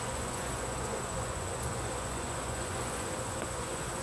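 Italian honey bees buzzing in a steady hum over an opened hive, with one sharp click about three-quarters of the way through.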